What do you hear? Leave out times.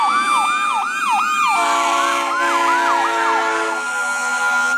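Sirens of several passing fire engines and emergency vehicles sounding together.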